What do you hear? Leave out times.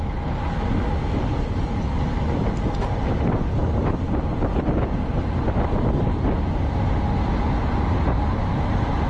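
Steady wind rush over the microphone from a bicycle moving at racing speed, with continuous rolling noise underneath and a faint constant tone.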